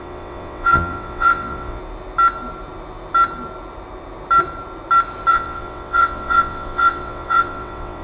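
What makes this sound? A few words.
machine beep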